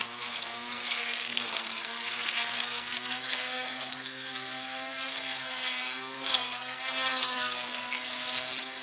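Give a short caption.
Portable electric grass cutter's motor running with a steady whine, the pitch sagging briefly now and again as it takes load.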